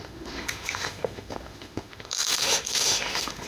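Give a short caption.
Close-miked eating of spicy crab noodle soup: noodles slurped in several loud bursts, with chewing, biting and crunching of crab, and many small clicks.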